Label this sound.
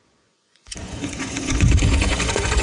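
siren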